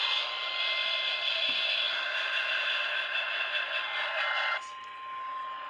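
Radio loudspeaker playing a loud, steady hiss with two steady tones, one higher and one lower. About five seconds in, the hiss and the higher tone cut off suddenly, leaving the lower tone sounding alone for about a second.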